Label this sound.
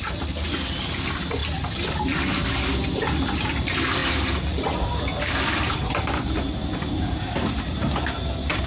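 running water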